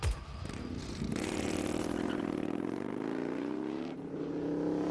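Motorcycle engine revving, its pitch dipping and then climbing over a few seconds, after two heavy impact hits at the start and about half a second in.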